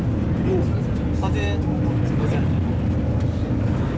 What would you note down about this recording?
Onboard the vaporetto in Venezia, recorded with Zoom H6